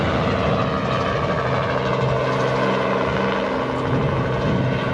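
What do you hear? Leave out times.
Robinson R44 helicopter flying low crop-spraying passes: the steady beat of its rotor and the drone of its six-cylinder Lycoming piston engine, the pitch gliding up and down as it sweeps past.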